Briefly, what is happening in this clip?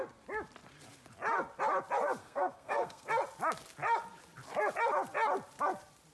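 Hog dogs baying a cornered wild hog.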